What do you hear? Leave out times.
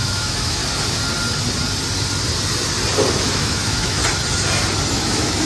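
Overhead bridge crane carrying a heavy steel coil, its machinery running with a steady low hum. A few clanks and knocks sound through it.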